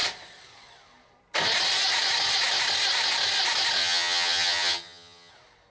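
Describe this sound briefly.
Moto Guzzi V-twin engine being cranked on its electric starter in two long bursts.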